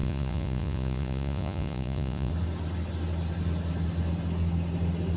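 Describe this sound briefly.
Truck engine running steadily under way, heard inside the cab with road noise.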